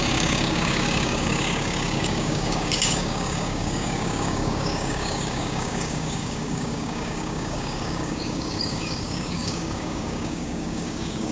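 Class 14 diesel-hydraulic locomotive's Paxman engine fading into the distance, a low steady drone growing slowly quieter. One sharp click about three seconds in.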